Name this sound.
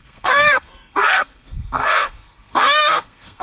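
chicken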